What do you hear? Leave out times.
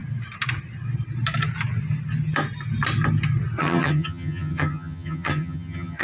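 Irregular metallic clicks and knocks of hand tools working on a car's AC compressor during its removal, over a steady low hum.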